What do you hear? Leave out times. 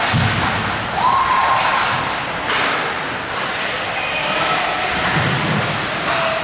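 Ice hockey game play in an arena: repeated dull thuds and sharp knocks from sticks, puck and the boards, with a few short shouted calls over the hall's steady din.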